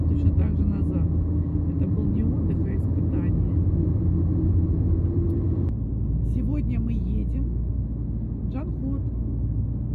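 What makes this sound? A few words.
car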